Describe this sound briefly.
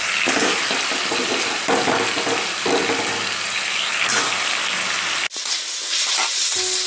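Raw chicken pieces frying in oil with a tomato-onion masala in an aluminium kadai, sizzling as a metal spatula stirs and scrapes them.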